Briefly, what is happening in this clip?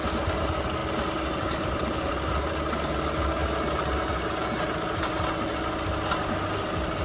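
Bernina Q24 longarm quilting machine running continuously as it stitches free-motion quilting, a steady, fast mechanical needle clatter with a constant hum.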